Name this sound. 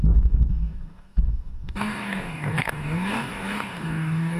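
snowmobile engine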